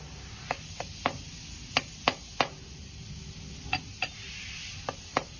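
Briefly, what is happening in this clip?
Sharp metallic clicks and taps of rocker arms and hydraulic lash adjusters being fitted and handled on a Mahindra Xylo engine.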